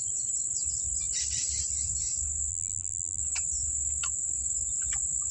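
Steady, unbroken high-pitched drone of insects chirring in the undergrowth, with a few short chirps near the start and a couple of faint sharp ticks.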